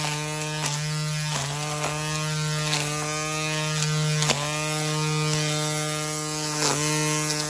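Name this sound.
string trimmer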